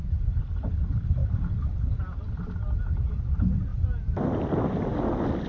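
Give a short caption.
Wind rumbling on the microphone aboard a boat on open ocean, a steady low rumble.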